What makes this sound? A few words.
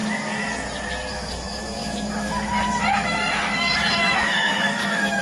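rooster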